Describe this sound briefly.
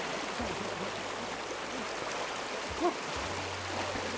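Steady rushing of a shallow stream with splashing as a person wades in and swims.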